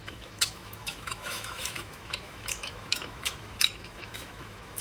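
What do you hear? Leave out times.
Chopsticks clicking again and again against a bowl as rice and braised meat are scooped up and eaten, with softer chewing sounds in between.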